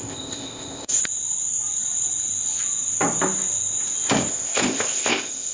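Steady high-pitched chirring of crickets, becoming suddenly louder about a second in, with a few short knocks over the middle of it.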